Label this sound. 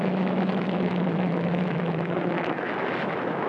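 motorboat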